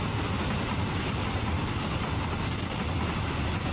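Train running past close by: a loud, steady rumble of wheels on the rails.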